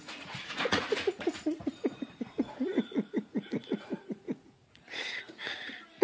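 Golden retriever vocalizing in a rapid run of short grunting sounds, about five a second, after a stretch of scuffling noise. A sharp knock comes near the end.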